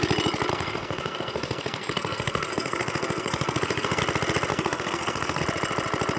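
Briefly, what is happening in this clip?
Suffolk Corporation Mk2 vintage cylinder lawnmower's small petrol engine running steadily just after being pull-started, with an even, rapid firing beat.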